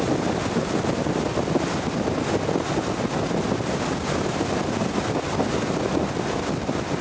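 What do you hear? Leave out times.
Steady in-cabin drone of a Lotus Elan M100 at speed: four-cylinder engine noise blended with heavy wind and road noise, holding an even level.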